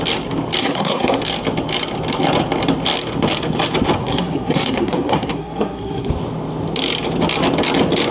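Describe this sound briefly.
Hand socket ratchet clicking in fast runs as it turns and tightens refrigerator door hinge bolts.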